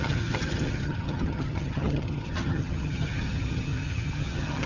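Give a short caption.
Mountain bike rolling along a dirt singletrack: steady wind buffeting the microphone over a low rumble of tyres and frame, with scattered knocks and rattles as the bike goes over bumps.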